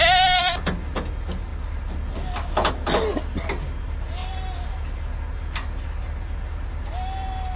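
Goats bleating: a loud wavering bleat at the start, a short call about halfway through and a longer held call near the end, with a few sharp clicks in between.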